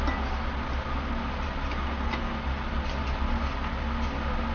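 Electric vegetable chopper running steadily as it grinds peeled shallots, an even motor drone with no breaks.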